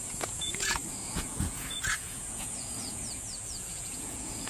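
Bush ambience: a steady high buzz with short, falling bird chirps repeating. Sharp clicks come about a second and about two seconds in, and there are a couple of low thumps around one and a half seconds in.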